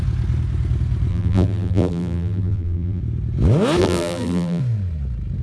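Suzuki Hayabusa's inline-four engine idling, blipped twice in quick succession about a second in, then revved once harder about three and a half seconds in, each rev rising and falling back to idle. The sound cuts off suddenly near the end.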